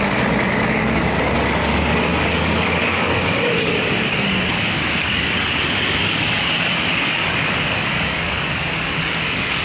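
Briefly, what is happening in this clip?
Traffic driving through floodwater.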